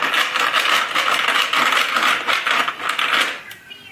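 Plastic baby activity-center toy clattering and rattling as its spinner and beads are worked by hand, a dense run of clicks that stops about three and a half seconds in.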